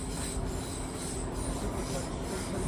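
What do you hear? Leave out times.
Steady interior running noise of a British Rail Class 150 Sprinter diesel multiple unit under way: an even rumble and hum from the underfloor diesel engine and the wheels on the rails, with a thin high whistle over it.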